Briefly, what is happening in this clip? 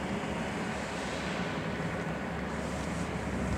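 Three GE diesel-electric locomotives running light, coupled together, passing at close range with a steady engine drone.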